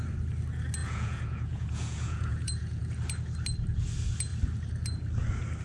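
Spinning reel being cranked while a walleye is played on a bent rod: a steady low rumble with scattered sharp metallic ticks about once a second.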